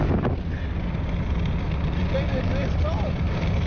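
Wind buffeting and road rumble through the open window of a moving car, heavy and steady, with a faint voice briefly in the middle.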